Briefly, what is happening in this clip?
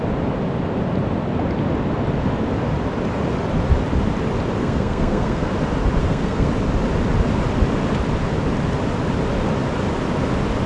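Steady rushing of a large, fast-flowing river.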